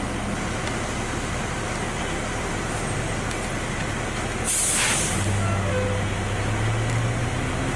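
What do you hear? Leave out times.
Interior of a 2001 New Flyer D40LF diesel city bus running as it comes to a stop.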